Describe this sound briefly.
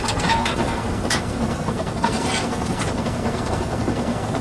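Narrow-gauge Talyllyn Railway train on the move: a steady rumble of wheels on track, with irregular sharp clicks and knocks scattered through it.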